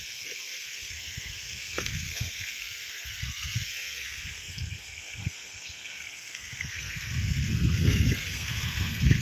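Water running over rocks in a shallow stream: a steady rushing hiss, with irregular low rumbles that grow strongest toward the end.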